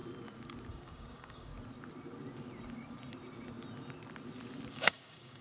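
A single sharp crack of a 7-iron striking a golf ball on a hard full swing, about four and a half seconds in. Underneath is a steady low background hum.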